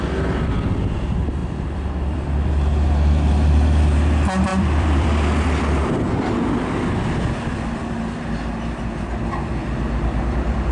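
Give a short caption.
Heavy diesel trucks driving past on a highway, one after another, with a steady loud engine rumble and tyre noise.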